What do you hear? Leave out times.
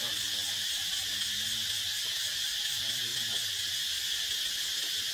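A chorus of insects making a steady, unbroken high-pitched drone.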